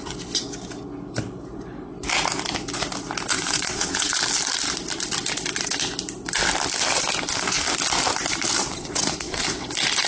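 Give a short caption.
A Magic.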